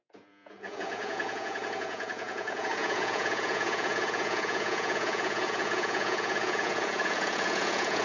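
Brother 1034D overlocker stitching and trimming a strip of fabric under foot-pedal control, starting about half a second in and picking up speed about two and a half seconds in. The machine is correctly set up, sewing with good tension, good stitching and good cutting.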